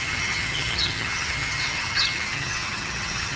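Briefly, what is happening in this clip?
Small birds chirping and tweeting over a low, steady rumble of distant traffic.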